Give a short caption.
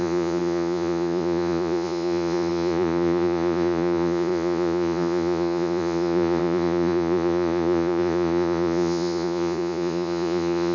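Balsa wood being sanded on the sanding disc of a belt and disc sander: a high hiss comes and goes over about six passes, over the steady hum of the running sander and dust exhaust.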